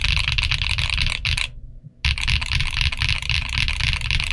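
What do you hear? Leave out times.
Typing on a TG67 v3 mechanical keyboard with Gateron Smoothie linear switches and Cherry-profile dye-sub PBT keycaps.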